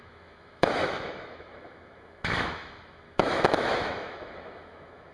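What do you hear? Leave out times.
Aerial fireworks bursting in a rapid series.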